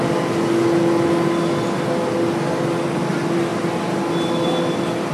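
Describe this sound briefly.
Busy city street noise with a steady machine hum running through it, holding one pitch throughout, over a general wash of traffic.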